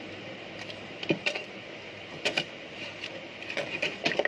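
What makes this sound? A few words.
handling noise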